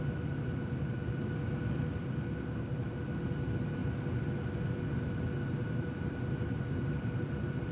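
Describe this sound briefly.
Cabin noise of a Boeing 737-800 on final approach.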